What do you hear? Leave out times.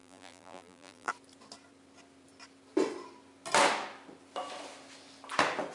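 A few light knocks of a knife on a cutting board.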